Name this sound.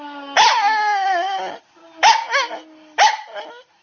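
dog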